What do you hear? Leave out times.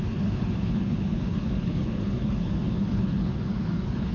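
Airliner cabin noise while taxiing.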